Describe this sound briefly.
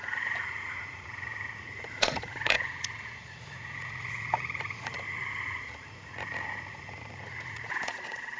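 A chorus of gray treefrogs trilling.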